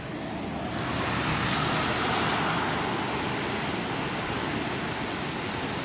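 Hurricane wind and rain outdoors: a steady rushing noise that swells up over the first two seconds and then holds.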